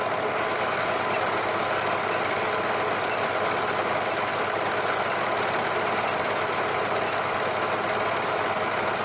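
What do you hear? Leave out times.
Cine film projector running steadily: an even motor whirr with a light mechanical clatter that does not change.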